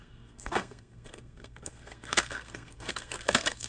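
Clear plastic trading-card pack wrapper crinkling and rustling as packs are torn open and handled, in a few short rustles.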